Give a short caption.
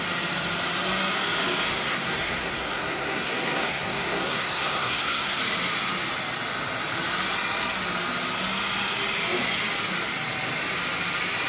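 Turntable stretch-wrap machine running.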